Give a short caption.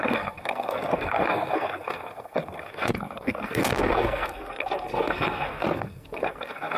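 Seawater splashing and sloshing around a stand-up paddleboard, heard close on a board-mounted action camera, with irregular sharp knocks.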